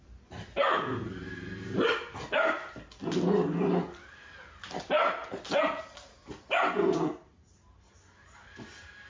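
Newfoundland puppy barking, about seven loud, sharp barks with one longer, lower one among them, stopping about two seconds before the end.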